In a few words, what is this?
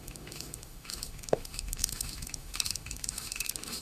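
scratching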